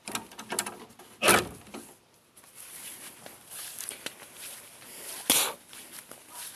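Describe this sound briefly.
Footsteps through grass and plants rustling against a handheld camera, with a few sharp knocks.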